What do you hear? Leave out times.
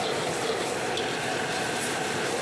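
Diced onions stir-fried in a wok over a high gas flame, with loud sizzling and the ladle stirring and scraping.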